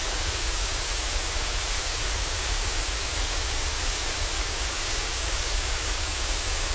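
Loud, steady static-like hiss with a low rumble underneath, unchanging throughout and with no separate sounds in it.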